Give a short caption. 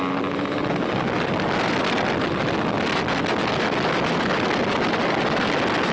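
Motorcycle ridden at highway speed, filmed from the bike: a steady heavy rush of wind on the microphone over the drone of the Bajaj Pulsar RS 200's single-cylinder engine.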